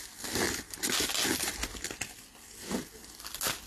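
Plastic wrapping, sack and cardboard rustling and crinkling as packaged blankets are pulled out of a bag. The rustling is loudest from about half a second to one and a half seconds in, with a sharp crackle near the end.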